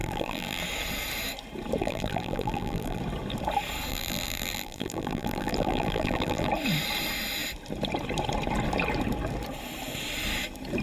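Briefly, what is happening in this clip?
Scuba diver breathing underwater through a regulator.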